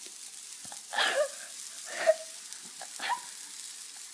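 Pancake batter sizzling on a hot electric griddle as thick batter is poured onto it, a steady hiss. Three short, louder sounds come about a second apart.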